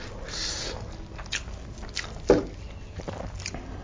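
Sauce-coated fried chicken being torn apart by a gloved hand: wet, sticky squelching with scattered crackles of crispy skin, and one louder crack a little past halfway.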